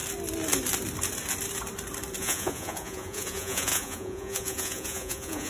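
Hand-held Diwali sparklers fizzing and crackling with rapid tiny pops, over a faint steady low note that dips in pitch now and then.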